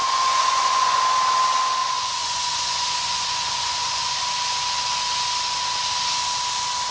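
VHF airband radio static between transmissions: an even hiss with a steady whistle tone that drifts slightly lower in pitch, cutting off just before the next call.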